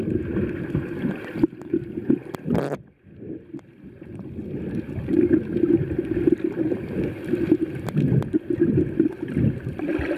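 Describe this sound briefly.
Muffled water sloshing and gurgling around a snorkeler's underwater camera, swelling and falling unevenly.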